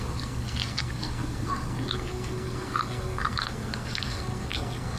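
Close-up eating sounds of people biting and chewing fried moghlai paratha: soft, irregular crunches and mouth clicks, several times a second, over a low steady hum.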